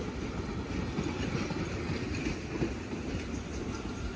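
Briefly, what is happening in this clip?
A vintage R1-9 New York City subway train rumbling and clattering past on the tracks.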